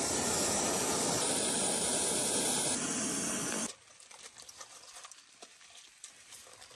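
Small canister-top backpacking gas stove burning under a pot of water, a steady loud hiss of the flame that cuts off suddenly about three and a half seconds in, leaving only faint sounds.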